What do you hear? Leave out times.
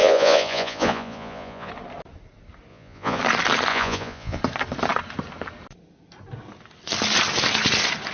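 Car tyres rolling over and crushing objects in a run of short cuts. First a large rubber duck is squashed under the wheel with a low, wavering squeak.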